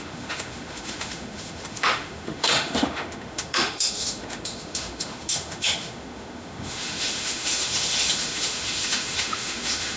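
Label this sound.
pan and spoon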